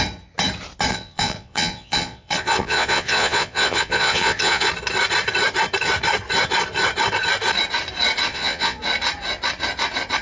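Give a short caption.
A hand tool rasping back and forth on metal pipe of a hand pump.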